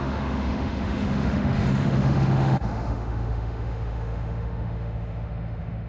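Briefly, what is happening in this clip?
Engine drone of a small plane flying low overhead on its landing approach, growing louder as it comes over.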